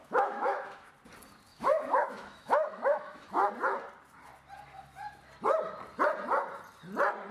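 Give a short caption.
Large German Shepherd-type guard dog on a leash barking aggressively at a stranger, loud short barks in quick clusters of two to four with brief pauses between them.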